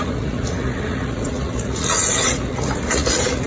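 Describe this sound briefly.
Soft eating sounds: chewing a mouthful of hot fettuccine Alfredo.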